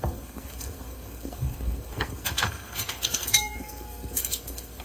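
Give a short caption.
Kitchen dishes and utensils being handled.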